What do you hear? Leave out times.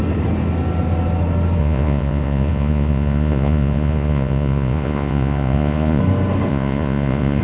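Kanto Railway KiHa 310 diesel railcar's DMH17 eight-cylinder diesel engine running under power, heard inside the car.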